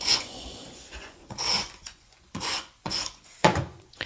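Scrapbook paper and a tape runner handled on a tabletop: several short, soft rasping strokes of paper rubbing and tape being laid, with a light knock about three and a half seconds in.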